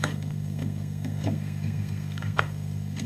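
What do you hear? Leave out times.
Irregular small clicks and taps of steel parts being handled and fitted as the diamond holder is mounted on a home-built angle dresser, over a steady low hum.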